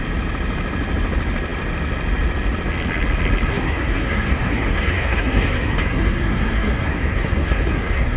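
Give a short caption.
Helicopter turbine and rotor noise picked up by a camera on the airframe: a steady high whine over a heavy low rumble and wind on the microphone.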